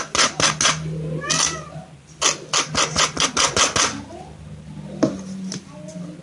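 Two quick runs of sharp clicks or taps, about four or five a second, over a low steady hum.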